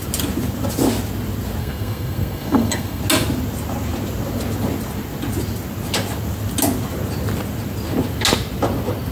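Hands handling wires at the terminals of a metal switch box, making scattered sharp clicks and knocks about every one to three seconds. A steady low hum runs underneath.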